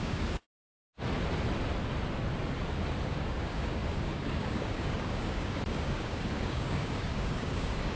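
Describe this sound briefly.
Whitewater river rapids and a cascade rushing over boulders: a steady, even water noise.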